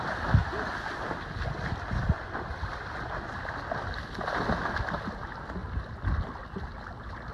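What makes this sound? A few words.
swimming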